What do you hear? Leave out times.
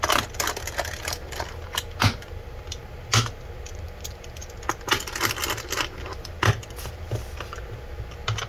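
Small Phillips screws being driven back into a laptop's plastic bottom case with a screwdriver: scattered sharp clicks and taps of the tool and screws on plastic, with a few short scraping stretches.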